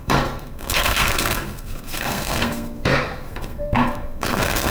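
A deck of oracle cards shuffled by hand: several short swishes of cards sliding over each other and sharp slaps of cards knocking together.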